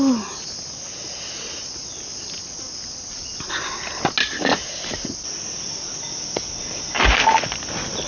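Steady high-pitched insect chirring, with a short hum-like voiced sound at the start and a few sharp clicks and knocks, the loudest about halfway through and again near the end.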